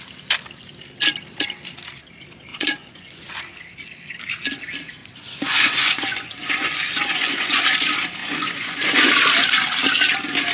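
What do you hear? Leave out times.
Water splashing and sloshing in a clay pot as live crabs are scrubbed and turned by hand.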